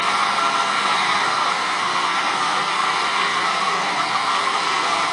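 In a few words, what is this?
truck engine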